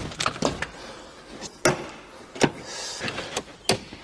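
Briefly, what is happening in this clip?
Sharp plastic clicks and knocks as the BMW M2's centre-console trim is pried and its clips are popped loose.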